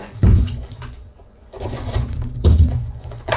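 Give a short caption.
Trading-card pack wrapper crinkling and being torn open by hand, with scattered sharp knocks and clicks as the pack and cards are handled.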